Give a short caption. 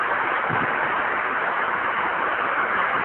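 Steady, even hiss of background noise from the lecture recording, with no speech, and a few faint low knocks.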